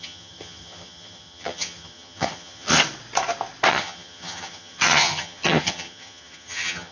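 Irregular crinkling and crunching from handling pomelo in a plastic container, with louder crackles about three, four, five and six seconds in and small ticks between.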